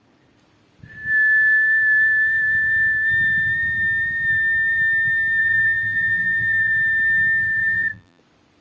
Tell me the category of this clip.
Sound effects > Human sounds and actions